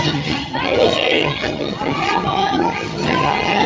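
Several women's voices shouting and calling across a football pitch during play, with one sharp thud near the start.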